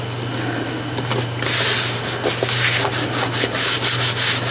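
Paper rubbing and scraping against a planner page. A longer stroke comes about one and a half seconds in, then a run of short strokes, a few a second.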